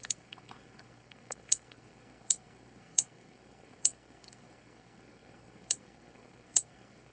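Computer mouse clicking: about six sharp single clicks at irregular intervals over a quiet room.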